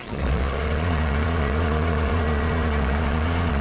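Caterpillar 907H2 compact wheel loader's diesel engine starting: it comes in suddenly, catches within about half a second and settles to a steady idle, with a faint steady whine over it.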